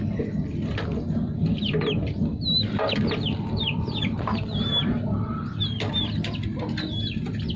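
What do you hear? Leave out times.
Chicken clucking and many short, high chirps, over scattered clicks and knocks from puppies feeding and scrambling on a wide shallow pan.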